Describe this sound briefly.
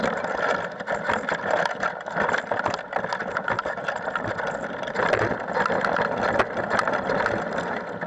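Mountain bike riding over a rough dirt-and-gravel trail: tyres on loose stones and the bike rattling, a continuous noisy rush full of small knocks.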